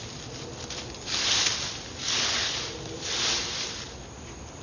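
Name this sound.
leaf litter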